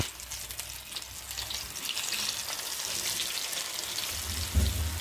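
Flour-coated fish frying in hot oil in a black pan: sizzling and crackling that grows louder about two seconds in, as more floured pieces go into the oil. A dull knock comes near the end.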